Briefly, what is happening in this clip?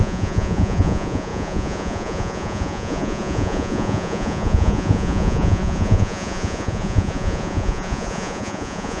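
Broken surf rushing and foaming around a sea kayak's hull as it rides through whitewater, with wind buffeting the microphone.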